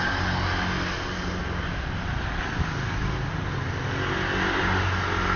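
A motor running steadily under a rushing hiss, which swells at the start and again about four and a half seconds in.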